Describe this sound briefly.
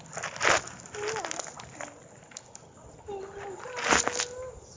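A few sharp knocks over faint distant voices.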